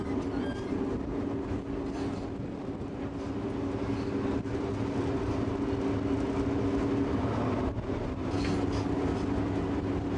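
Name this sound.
diesel locomotive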